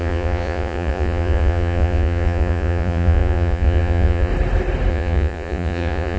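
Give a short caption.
Diesel multiple unit idling at the platform: a steady engine hum with a few held tones over an uneven low rumble.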